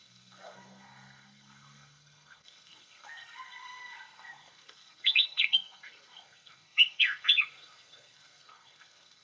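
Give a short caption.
Caged stripe-throated bulbul singing.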